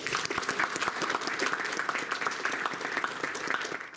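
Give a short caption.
Seminar audience applauding.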